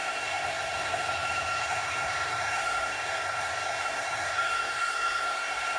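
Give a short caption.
A small craft heat gun, one that only gets to about 350 degrees, running steadily: a continuous fan hiss with a steady high whine. It is blowing hot air on silver-plated rhinestone settings to melt low-temperature solder.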